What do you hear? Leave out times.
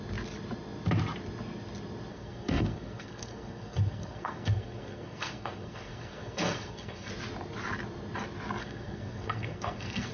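Chef's knife cutting a raw cauliflower into florets on a wooden cutting board: scattered crisp snaps of the stems and knocks of the blade on the board.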